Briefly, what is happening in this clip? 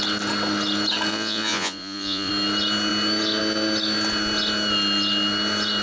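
Hydraulic pump of a radio-controlled Hitachi 870 model excavator running with a steady hum and a thin high whine while the arm and bucket move.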